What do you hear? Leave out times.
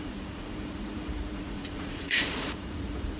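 A few sharp snips and clicks from small hand tools, likely side cutters trimming a capacitor lead shorter.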